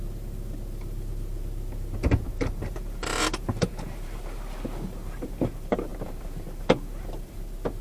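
Car cabin sounds as the car comes to a stop: a low, steady engine hum, scattered small clicks and knocks, and a short rushing noise about three seconds in.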